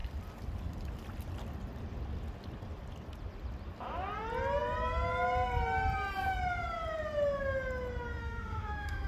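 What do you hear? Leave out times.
A motor-driven siren winds up.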